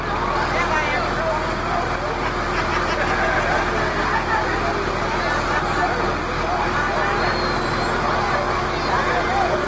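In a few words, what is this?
fire truck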